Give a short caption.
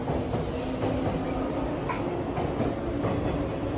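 JNR 485-series electric train pulling out and rolling past at low speed.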